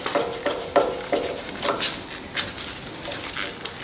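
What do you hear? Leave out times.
Screwdriver working the small screws of the carbide inserts on a Jet combo machine's helical thicknesser cutterhead.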